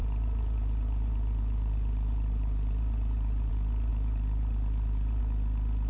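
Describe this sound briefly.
BMW 128i's 3.0-litre straight-six.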